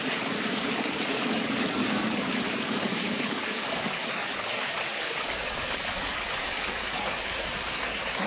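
Steady splashing rush of the pool's water jets arcing into the swimming pool and spattering on the surface.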